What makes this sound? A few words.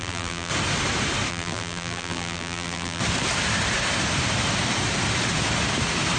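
flowing water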